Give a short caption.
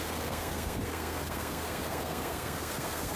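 Ocean surf washing on the beach.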